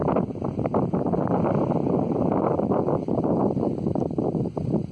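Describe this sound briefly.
Tall dry tussock grass swishing and rustling as it brushes against the camera and walkers' legs, in irregular short bursts.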